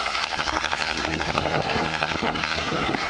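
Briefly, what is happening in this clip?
Bell 206L LongRanger turbine helicopter lifting off and climbing away, its rotor and engine running loud and steady.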